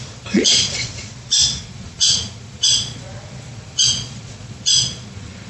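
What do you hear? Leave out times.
Recorded husky puppy cries played through a smartphone's small speaker.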